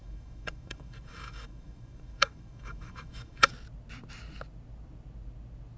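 Footsteps on a hard floor: scattered sharp clicks with short scuffs between them, the two loudest clicks about two and three seconds in, over a steady low hum.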